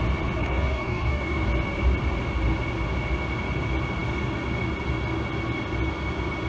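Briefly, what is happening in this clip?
Seoul Metro Line 3 subway car heard from inside: a steady low rumble of the train running on the track that slowly grows quieter.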